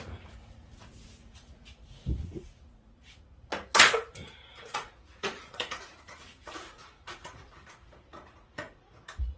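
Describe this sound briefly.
Ratchet straps being released and pulled off a wooden frame: metal ratchet buckles clicking and clinking against the wood and the concrete floor in irregular sharp clicks and knocks.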